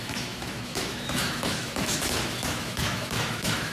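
Boxing gloves striking bags, a quick uneven run of sharp punch smacks about two or three a second, the loudest near the end, over the steady background of a gym.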